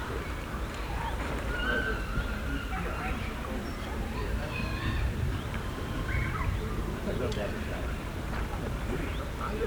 the city, the country & me: august 4, 2012
Workum, The Netherlands